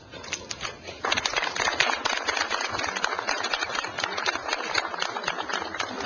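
Small crowd applauding. A few scattered claps come first, then full applause breaks out about a second in and goes on steadily.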